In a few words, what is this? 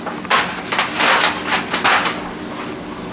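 paper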